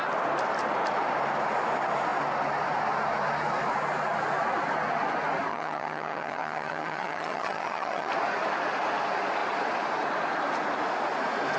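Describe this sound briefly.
Road traffic noise.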